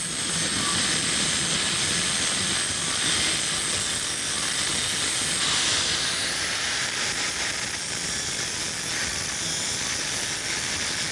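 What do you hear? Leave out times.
Angle grinder grinding down the weld tacks on a steel pipe.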